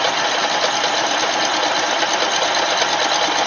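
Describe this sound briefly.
Milling machine running.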